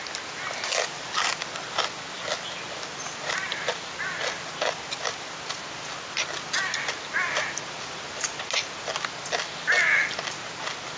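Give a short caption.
Crisp clicks and crunches of deep-fried snake and cucumber being eaten, with several short bird calls between them.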